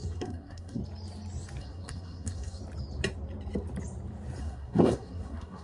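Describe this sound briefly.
Close-up eating sounds: chewing and wet mouth clicks while fingers squeeze and gather rice and curry on a plate.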